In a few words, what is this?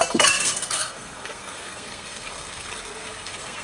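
kitchenware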